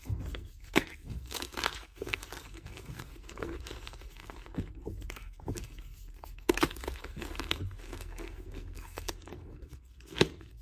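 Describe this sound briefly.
Blocks of gym chalk coated in cornstarch being squeezed and crushed by hand: irregular dry crunching and crumbling, with the squeaks of packed cornstarch under the fingers.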